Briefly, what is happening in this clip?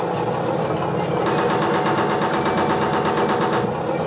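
A model-tank sound card plays simulated Centurion tank sounds through small desktop speakers.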